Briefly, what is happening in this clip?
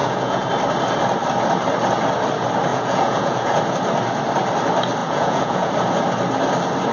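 A steady, even mechanical noise, like a motor running, that does not change.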